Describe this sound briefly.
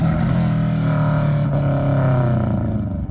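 Car engines revving again and again, rising and falling in pitch.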